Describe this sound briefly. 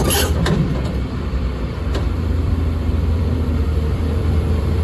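Cat 320D hydraulic excavator's diesel engine running steadily under hydraulic load as the machine slews its upper structure and works the boom and bucket.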